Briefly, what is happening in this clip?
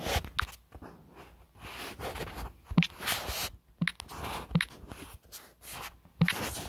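Irregular sharp taps and soft rustling from a smartphone being handled, fingertips tapping its touchscreen keyboard.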